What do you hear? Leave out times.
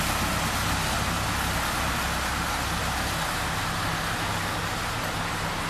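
Small narrow-gauge diesel locomotive's engine running steadily as it moves off down the track, growing gradually fainter.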